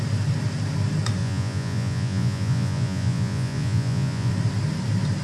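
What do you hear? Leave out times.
A fan's steady low hum, with a few sharp clicks over it.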